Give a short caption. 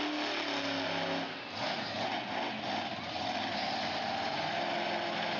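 Monster truck engine running loud, revving up and easing off again and again as the truck spins donuts in the dirt.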